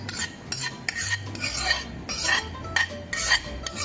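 Metal spoon scraping and clinking against a ceramic bowl and a stainless steel mixing bowl as an egg-and-cheese mixture is scraped from one into the other: about a dozen quick, uneven strokes.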